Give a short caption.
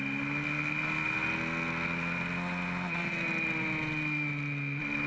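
Single-cylinder four-stroke engine of a YCF 125cc pit bike heard on board under hard riding. It revs up and down through the gears, its pitch climbing and dropping sharply at each shift, and falls away as the bike slows for corners. A steady high whine runs over it throughout.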